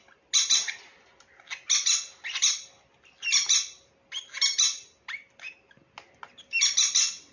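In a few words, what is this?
lovebird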